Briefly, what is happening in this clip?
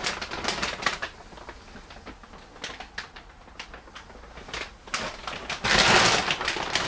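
Footsteps crunching over debris on a ship's deck: bursts of dense crackling clicks.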